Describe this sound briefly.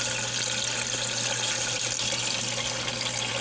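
Water trickling and splashing steadily in a paludarium's water feature, over a low steady hum from its pump, with a few sharp light clicks.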